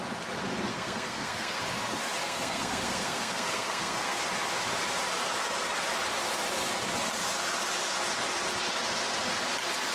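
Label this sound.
traffic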